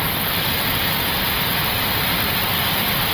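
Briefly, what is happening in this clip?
Steady rushing noise inside the cockpit of an Airbus A321neo in flight: airflow and cabin ventilation, even and unchanging.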